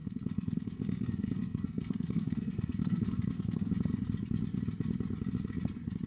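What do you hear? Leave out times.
Brothers Pyrotechnics Combat Zone, a 210-shot 500-gram zipper cake, firing a dense, unbroken stream of rapid shots.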